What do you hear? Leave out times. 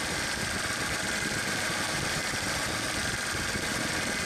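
Small 1x30 bench belt sander running with a non-woven conditioning belt while a metal screwdriver ferrule is held against it.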